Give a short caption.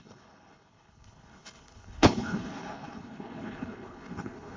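Sir Lancelot aerial firework.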